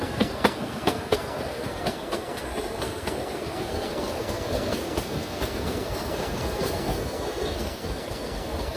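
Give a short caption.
Kalka–Shimla narrow-gauge toy train running, with steady rolling noise and the clack of wheels over rail joints.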